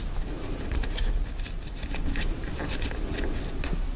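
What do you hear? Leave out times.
Small handling sounds of hand work on scooter parts: scattered light clicks, scrapes and rustles.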